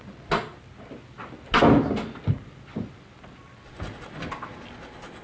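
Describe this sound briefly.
Several sudden knocks and thumps at a wooden apartment door.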